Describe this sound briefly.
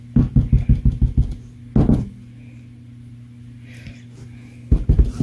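Clear acrylic stamp block tapped repeatedly onto a foam ink pad to ink it.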